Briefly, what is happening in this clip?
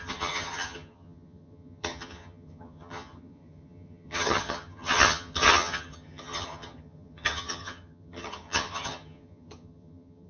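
An irregular string of short clinks and rattles from measuring spoons and seasoning containers as salt and pepper are measured out.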